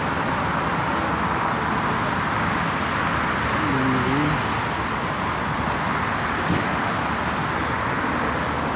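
Many small birds chirping continually over the steady hum of an open city square. A single sharp click about six and a half seconds in.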